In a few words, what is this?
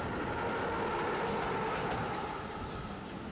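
electric locomotive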